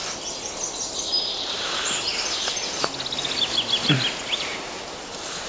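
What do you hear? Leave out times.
Songbirds singing in a pine wood in the morning, repeated high trilled phrases over a steady outdoor background hiss.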